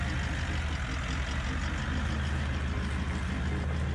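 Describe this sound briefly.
Four-wheel-drive vehicle's engine running steadily at a constant pitch, with a loud even hum.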